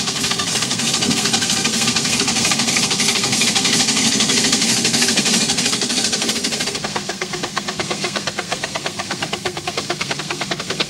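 7¼-inch gauge miniature steam locomotives working past with trains, their exhaust making a rapid, even chuffing. About six and a half seconds in, a second locomotive takes over with a clearer, more separate beat.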